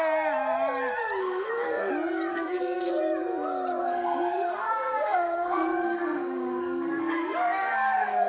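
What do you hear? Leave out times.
A grey wolf pack howling.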